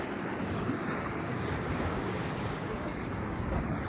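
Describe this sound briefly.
Steady rush of small waves breaking and washing against the rocks of a rock jetty.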